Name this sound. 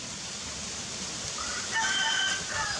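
rooster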